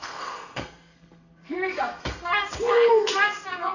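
Squat jumps on a tile floor: sneakers landing in three sharp knocks, the last two close together, between hard breaths, with a pitched voice sounding over the middle.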